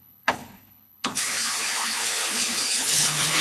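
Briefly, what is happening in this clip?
Three sharp metal clanks.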